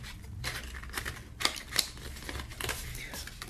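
Black cardboard box insert being handled and fitted back into its box: irregular light clicks and taps of cardboard.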